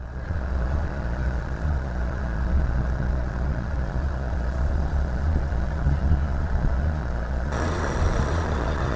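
Steady low outdoor rumble by the sea, with no clear single source. It fades in at the start and changes character about seven and a half seconds in.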